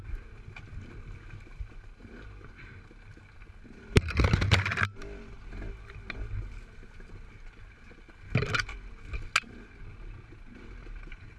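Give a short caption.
Dirt bike engine running at low, steady speed while riding over rough rock, heard from a helmet-mounted camera. Several short loud bursts of noise cut across it.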